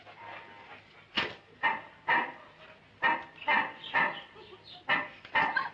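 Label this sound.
barking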